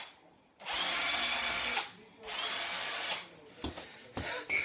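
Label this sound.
cordless drill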